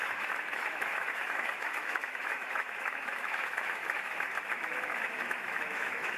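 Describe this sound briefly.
Theatre audience applauding steadily: many hands clapping in a dense, even patter.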